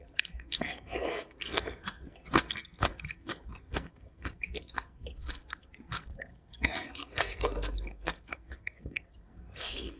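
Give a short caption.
Close-miked mouth sounds of eating kimchi gamjatang, a spicy pork-bone stew.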